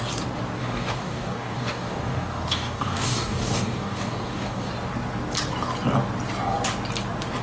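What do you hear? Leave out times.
Metal spoon scooping soup from a small ceramic bowl.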